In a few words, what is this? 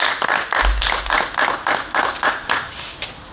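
applause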